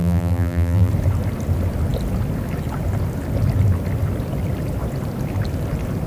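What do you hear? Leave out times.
Deep, irregular bumping and rumbling of glacier ice shifting and moving, picked up through geophones in the ice.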